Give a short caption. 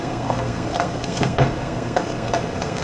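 Stylus tip tapping on a tablet screen while words are handwritten: light, irregular clicks, about a dozen scattered through, over a faint steady hum.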